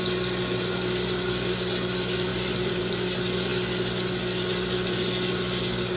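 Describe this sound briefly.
Steady background room tone: a constant low hum with an even hiss over it, unchanging throughout.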